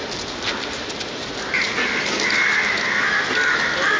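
Crows cawing, several calls overlapping from about halfway through, over faint scattered clicks and background noise.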